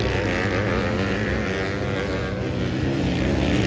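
Motocross sidecar outfits' engines revving hard as they climb a dirt hill, one outfit passing and another following close behind.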